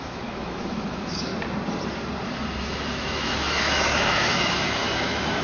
Rue Gabriel Péri, Saint-Denis, France - Intersection of R. Lanne + R. Gabriel Péri
This recording is one of a series of recording, mapping the changing soundscape around St Denis (Recorded with the on-board microphones of a Tascam DR-40).